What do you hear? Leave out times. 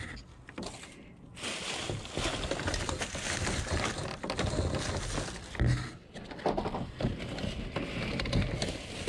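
Plastic trash bags and packaged goods rustling and crinkling as hands rummage through a dumpster, with scattered knocks of items being moved.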